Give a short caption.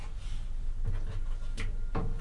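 Chef's knife slicing the belly bones away from a raw threeline grunt (isaki) fillet on a cutting board.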